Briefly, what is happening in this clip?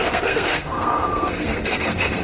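A badger-hair shaving brush scrubbing thick shaving-soap lather over several days' stubble: a faint, fast, steady rubbing that stops briefly a couple of times.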